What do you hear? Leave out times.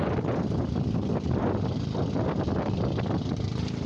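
Engine of a motorized outrigger boat (bangka) running steadily while under way, with water splashing against the hull and outrigger.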